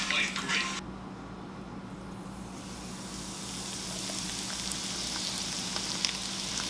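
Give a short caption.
Coated crappie pieces deep-frying in hot oil in a cast iron skillet: a steady sizzle with dense crackling.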